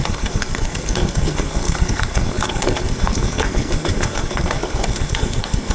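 A hamster chewing cardboard: a rapid, irregular run of small crunching clicks.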